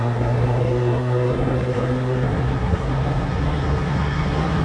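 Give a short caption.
Motorcycle engine running under steady wind rush.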